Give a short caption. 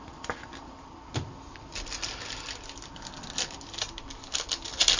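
Foil trading-card pack wrapper being handled and torn open.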